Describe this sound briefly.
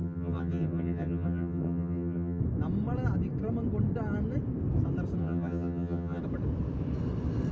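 Steady road and engine rumble inside a moving car's cabin.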